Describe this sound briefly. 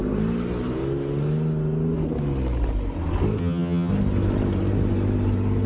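1986 Nissan 4x4 pickup's 3-litre engine pulling under load, heard from inside the cab as the truck drives off-road.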